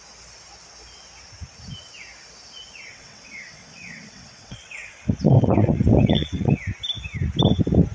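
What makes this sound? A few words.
wind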